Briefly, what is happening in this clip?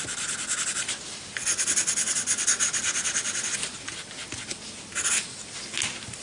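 Graphite pencil scratching across paper in repeated shading strokes.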